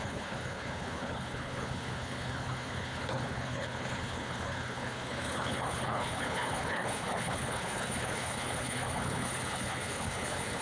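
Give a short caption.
Hitachi Zaxis 470 excavator's diesel engine running steadily under load while its ripper tooth tears through layered rock.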